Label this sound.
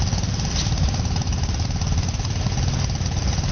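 tractor engine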